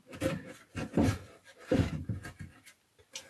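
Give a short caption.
Wooden beehive super boards knocking and scraping against each other and the bench as the sides are handled and stood up into a box: a string of irregular knocks.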